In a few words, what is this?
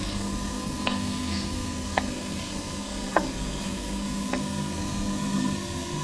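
recording noise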